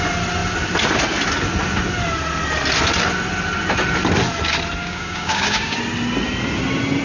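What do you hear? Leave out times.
CNG-powered Peterbilt 320 side-loader garbage truck with a Dadee Scorpion automated arm at work: the engine runs under the whine of the hydraulics, broken by several sharp knocks and bangs of the arm and carts.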